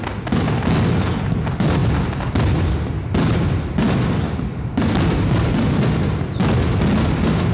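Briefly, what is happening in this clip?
Fireworks display.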